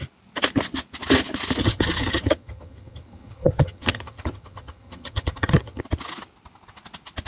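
A sponge rubbed on a roughly sanded wood board, a scratchy scrubbing for about two seconds, amid small clicks and knocks from handling a stain bottle and its cap, with a sharper knock about three seconds in.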